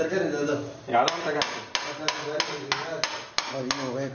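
A metal dough cutter chopping a rolled log of cookie dough into pieces, each cut ending in a sharp tap of the blade on the stone countertop. There are about nine taps, a little over three a second, starting about a second in.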